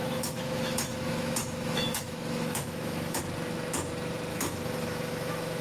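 Sharp metal-on-metal hammer blows on a steel truck suspension trunnion shaft, struck at an even pace about every 0.6 s, over a steady machine hum.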